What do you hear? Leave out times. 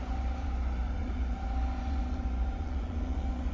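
Sumitomo SH long-reach excavator's diesel engine running steadily as the boom and bucket work, a low drone with a humming tone that drops in and out.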